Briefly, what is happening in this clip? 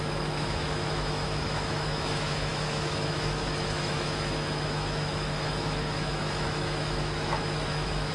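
Steady electrical hum with several fixed tones, under an even hiss, unchanging throughout.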